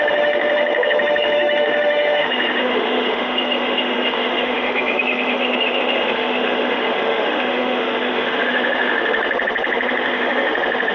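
Insects trilling in the bush: a loud, rapidly pulsing trill near the start and another about two-thirds of the way through, over a fainter chirping chorus and a steady low hum.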